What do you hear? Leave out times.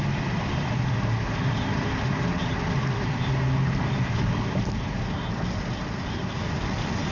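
Car engine running under way, heard from inside the cabin together with road noise.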